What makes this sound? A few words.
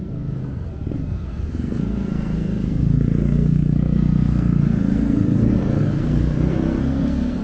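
motorcycle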